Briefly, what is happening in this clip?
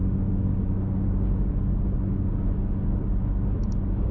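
Inside the cabin of a 2015 Chevrolet Camaro V6 cruising at highway speed: a steady low engine drone over tyre and road noise.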